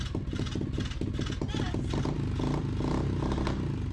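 Small engine of a brand-new pit bike running on its first start, still being run in, with a fast, even firing beat.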